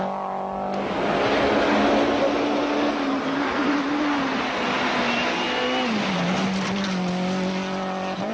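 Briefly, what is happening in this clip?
Toyota Celica GT4 ST165's turbocharged two-litre four-cylinder engine being driven, its revs rising and falling again and again and holding steady in between, over a steady haze of road noise.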